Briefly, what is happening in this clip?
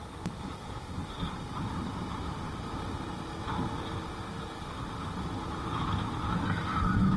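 Motorbike riding along a country road, heard from the bike: a steady low rumble of engine, tyres and wind.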